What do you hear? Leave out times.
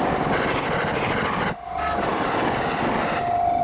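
Railway level-crossing alarm sounding as one steady tone over the rush and clatter of passing electric commuter trains, in audio sped up tenfold.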